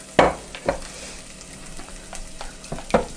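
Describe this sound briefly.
Metal spoon stirring and mashing boiled potato into water in a plastic bowl: irregular scrapes, clinks and wet sloshing.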